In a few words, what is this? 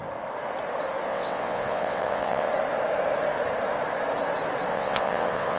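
ambient noise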